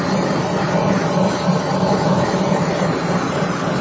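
Gas torch flame hissing steadily as it post-heats a freshly welded cast iron hydraulic reservoir, to relieve the stress left by the welding.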